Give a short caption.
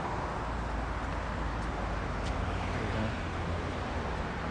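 Road traffic noise.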